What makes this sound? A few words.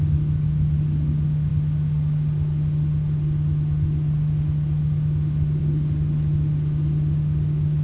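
hum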